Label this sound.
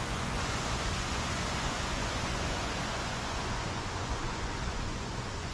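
river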